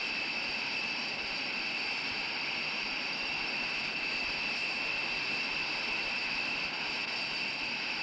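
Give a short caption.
Rockwell B-1B Lancer's four General Electric F101 turbofans idling with the bomber parked on the ramp: a steady high-pitched turbine whine over a broad rush of exhaust noise.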